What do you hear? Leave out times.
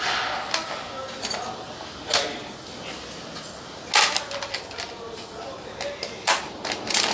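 Scattered clicks and knocks of a wrench and plastic housing parts as the top cover of a Stihl MS 660 chainsaw is unfastened and lifted off.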